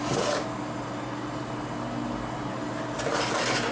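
Cardboard box and foam model parts being handled: a brief rustle and scrape about a third of a second in, a faint steady hum, then a cluster of rustling and scraping near the end.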